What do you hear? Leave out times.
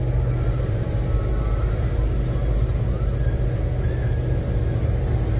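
Fast catamaran ferry under way: a steady low engine drone with a constant hum, mixed with the rush of water and air.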